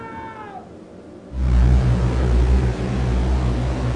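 A cat's drawn-out, wavering yowl that dies away about a second in. About one and a half seconds in, a loud low steady rumble with a hum starts suddenly and carries on.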